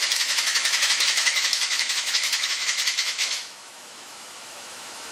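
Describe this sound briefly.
Perlini carbonating cocktail shaker, charged with gas and holding ice and juice, shaken hard.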